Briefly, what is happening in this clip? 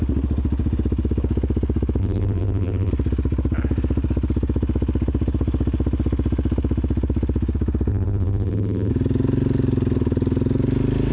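Sport ATV engine running steadily at low speed while riding.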